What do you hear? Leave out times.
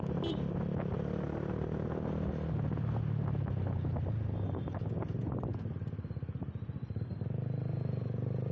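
First-version Honda CBR150R's single-cylinder four-stroke engine running while riding through traffic, its pitch rising and falling as the bike speeds up and slows.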